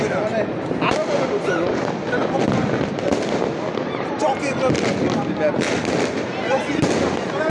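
Fireworks and firecrackers going off across the neighbourhood: a steady scatter of sharp bangs and crackles, with a few louder reports spread through, over people's voices.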